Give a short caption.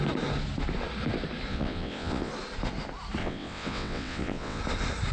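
Footsteps of a person walking along a stone-paved path, a steady run of short hard clicks.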